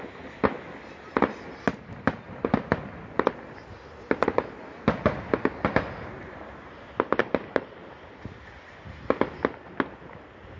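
Aerial firework shells bursting in irregular clusters of sharp bangs, several in quick succession, then a pause. The bangs thin out near the end.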